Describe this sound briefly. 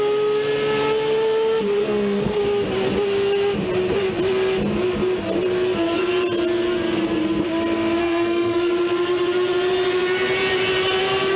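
TC Mouras race car's engine heard from inside the cockpit, running hard at high revs. Its pitch climbs slowly and jumps abruptly several times as it shifts gear.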